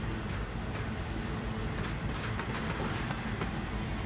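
Double-stack intermodal container train rolling past: a steady rumble and wheel noise from the well cars, with scattered clicks from the wheels.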